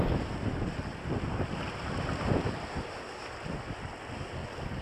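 Strong wind buffeting the microphone over the steady wash of sea waves breaking on the shore.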